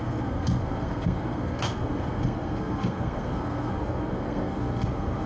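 Baseball cards being flipped one by one off a stack in gloved hands: a short sharp click as each card snaps off, at an uneven pace of roughly one every half second to second, over a steady low background hum.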